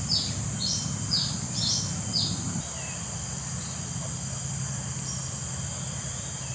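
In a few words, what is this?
birds and insects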